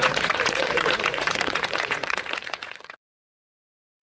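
Audience applause of many irregular claps, fading and then cut off abruptly about three seconds in, followed by silence.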